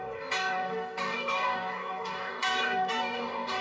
Rue Alphonse Foucault, Senonches, France - Senonches - Église Notre Dame
Senonches (Eure-et-Loir)
Église Notre Dame
volée Tutti - 3 cloches